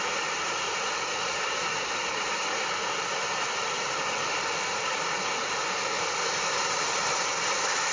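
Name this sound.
fountain firework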